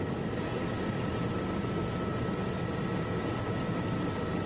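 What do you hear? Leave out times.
Helicopter in steady flight, heard from inside the cabin: constant loud engine and rotor noise with several steady high-pitched whining tones running through it.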